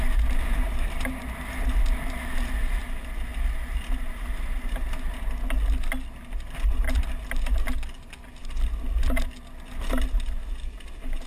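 Handlebar-mounted camera on a downhill mountain bike riding a rough grass trail: an uneven low rumble of wind and jolting on the microphone, with the bike rattling over bumps. A sharp knock comes just after the start, and two more near the end.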